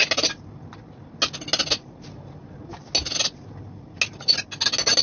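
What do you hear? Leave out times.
A metal spoon clinking and scraping against a glass mixing bowl in short, irregular clicks as cake batter is scooped out and spooned into paper cupcake liners.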